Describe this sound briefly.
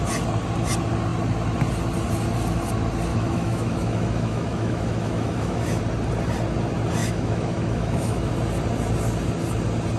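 Steady low hum of a running motor, with a few faint ticks over it.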